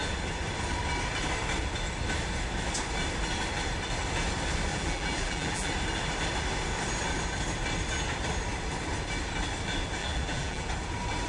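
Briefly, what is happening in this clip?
Freight train's covered hopper wagons rolling past: a continuous loud rumble of steel wheels on the rails, with occasional clacks and a faint steady whine over it.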